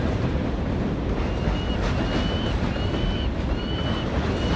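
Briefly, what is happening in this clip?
HO-scale model log train rolling by.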